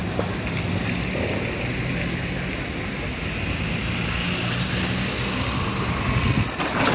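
Low, steady rumble of a motor vehicle engine running, swelling a little about six and a half seconds in, with a brief louder noise just after.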